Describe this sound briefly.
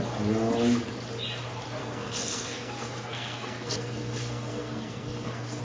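Hand-pump spray bottle misting water onto hair.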